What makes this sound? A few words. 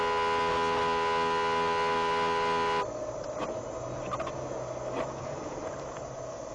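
car horn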